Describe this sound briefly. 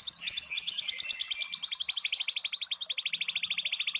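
White-rumped shama (murai batu) singing: quick, varied whistled and chattering phrases.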